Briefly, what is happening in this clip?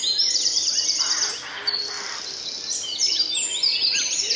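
Several birds singing and chirping at once, a dense overlapping chorus of quick trills and chirps.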